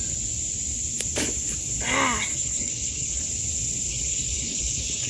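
Steady high-pitched drone of insects. A couple of sharp clicks sound about one and a half seconds in as a loose plastic toy train track joint is pressed together, and a brief voice-like sound follows just after two seconds.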